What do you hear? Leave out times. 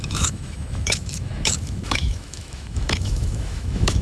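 A hatchet chopping into clear lake ice: irregular, sharp strikes, with ice chips clinking and shattering.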